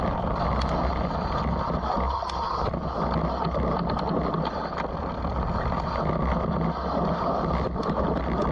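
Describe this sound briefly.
A downhill mountain bike ridden down a dry dirt and leaf-covered trail, heard from a camera on the rider: a steady rumble of tyres rolling over dirt and wind on the microphone, with scattered sharp clacks and rattles from the bike over bumps.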